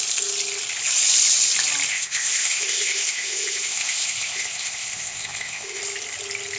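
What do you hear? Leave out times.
Tilapia pieces shallow-frying in hot cooking oil in a nonstick pan.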